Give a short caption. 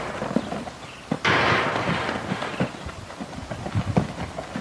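A horse's hooves thudding on loose sand as it side-passes quickly under a rider: an irregular run of dull thuds.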